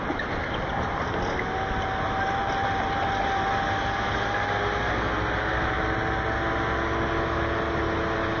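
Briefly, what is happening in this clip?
Engine of the vehicle carrying the camera, running while driving in traffic.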